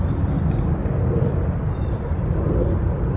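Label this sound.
background noise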